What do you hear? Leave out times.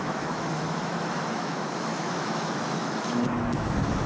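Electric Lichtenberg wood-burning rig burning a fractal into a pine board: a steady sizzling hiss of the burn with a low electrical hum.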